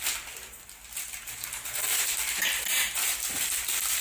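Plastic mailer pouch crinkling and rustling as it is handled and pulled open, with sharp crackles from about two seconds in.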